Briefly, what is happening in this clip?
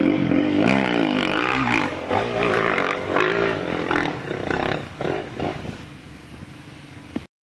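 Dirt bike engine revving hard on a steep hill climb, its pitch swinging up and down with the throttle.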